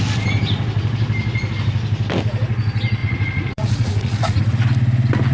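A motor running steadily in a low, even hum, with one sharp click about two seconds in.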